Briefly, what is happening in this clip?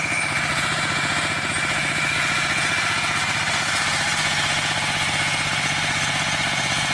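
Small engine of a walk-behind hand tractor running steadily as it works a ploughed field.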